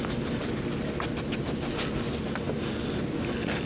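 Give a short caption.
Shar Pei puppy nosing and mouthing the camera at close range: scattered small clicks and knocks of its muzzle and teeth against the camera over a steady low rustle of fur and handling.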